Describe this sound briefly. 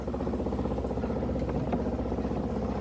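Moored fishing boat's engine idling with a steady drone, with a few sharp knocks of plastic fish crates being handled.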